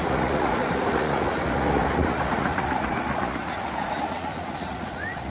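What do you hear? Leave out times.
Steam-hauled 381 mm gauge park railway train running along its track, its wheels and cars clattering, growing fainter as it pulls away.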